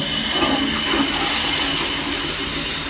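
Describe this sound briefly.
Japanese squat toilet flushed with its lever-operated flush valve.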